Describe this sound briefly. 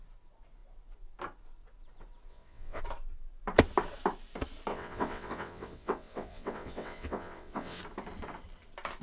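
Hands patting and pressing rounds of soft pastry dough flat against the inner clay wall of a tandoor oven.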